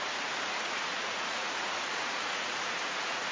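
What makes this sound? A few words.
river rapids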